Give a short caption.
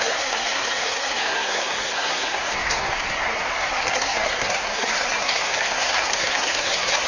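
River water flowing steadily.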